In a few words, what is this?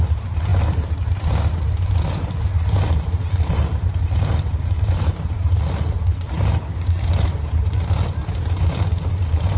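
race car engine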